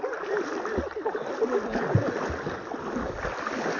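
River water splashing and running, with voices faintly in the background.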